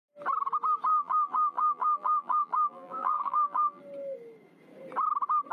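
Zebra dove (perkutut) lure-call recording: a rapid run of short clipped cooing notes, about five a second, then a lower drawn-out note falling away, and another short run of notes near the end.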